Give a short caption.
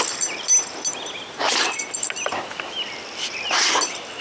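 A boxer dog sniffing with its nose in the grass and at shoes close to the microphone: a few short, noisy breaths at uneven gaps.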